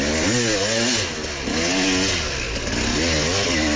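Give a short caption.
KTM 300 two-stroke dirt bike engine, heard from on the bike, revving up and down again and again under the rider's throttle.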